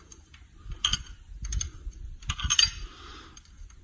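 Light metallic clicks and taps of an open-end wrench working the locknut on a valve adjusting screw of a Mack AC460P diesel's rocker arm, in a few short clusters about a second in, near the middle and near three seconds in, as the valve lash adjustment is locked down with the feeler gauge in place.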